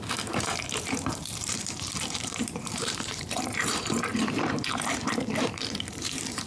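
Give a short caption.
Close-miked crunching and chewing of fried chicken coated in spicy tteokbokki sauce, bite after bite.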